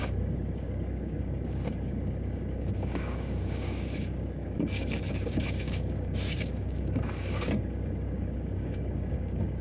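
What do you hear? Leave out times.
Opel Y20DTH 2.0 four-cylinder turbodiesel idling steadily just after a cold start at minus three degrees.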